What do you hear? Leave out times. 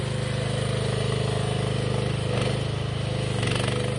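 AGT Industrial QH12 mini excavator's small engine running steadily under hydraulic load while the machine digs and travels, its pitch shifting slightly as the load changes.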